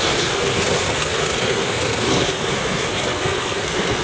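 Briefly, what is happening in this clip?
Wind rushing on the microphone and sea noise aboard a small fishing boat, with its engine running steadily underneath.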